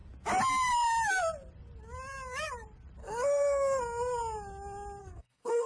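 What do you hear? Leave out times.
Canine howling, loud.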